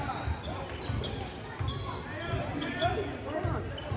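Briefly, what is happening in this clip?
Basketball dribbling on a hardwood gym floor, with sneakers squeaking and spectators talking and calling out, all echoing in the gym.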